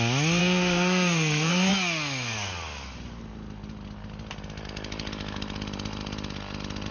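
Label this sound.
chainsaw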